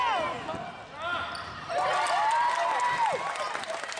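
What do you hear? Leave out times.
Sounds of a basketball game in a large gym: a basketball bouncing on the hardwood floor, sneakers squeaking as players cut and run, and spectators talking and calling out, all echoing in the hall.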